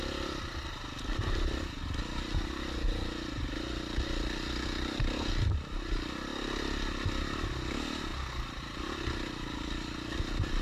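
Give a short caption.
Dirt bike engine running under constantly changing throttle on a rough trail ride.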